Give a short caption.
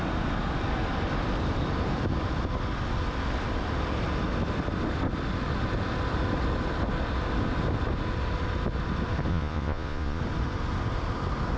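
Wind rushing over the microphone of a motorcycle riding at highway speed, with the bike's engine running steadily beneath it.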